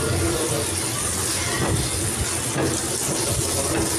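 Chicken pieces sizzling steadily in hot oil in a non-stick frying pan while being stirred with a spatula, with two sharp clacks of the spatula against the pan near the end.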